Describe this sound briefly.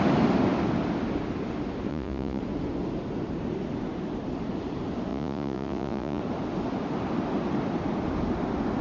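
Ocean surf.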